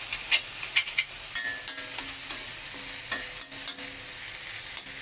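Fermented mustard greens with kepayang sizzling in a pan over lowered heat, nearly cooked. A spatula scrapes and knocks against the pan a few times as the dish is stirred.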